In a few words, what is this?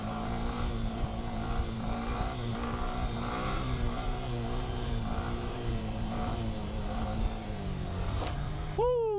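motorcycle engine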